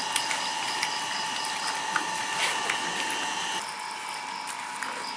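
Gloved hands squelching and patting wet clay around a paper-wrapped chicken, with faint wet clicks, over a steady background hum with a high whine.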